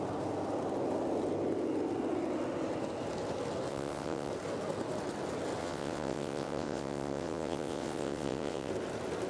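A Gauge 1 model freight train rolling past close by: a steady rumble of wheels on the rails that is loudest and falls in pitch as the diesel locomotive passes about two seconds in, then continues as the wagons roll by.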